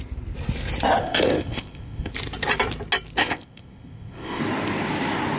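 Stoneware bowls and plates clinking against each other as they are handled in their paper packing: a few sharp clinks with a short ring, clustered about a second in and around two and a half seconds in. Near the end this gives way to a steady outdoor background noise.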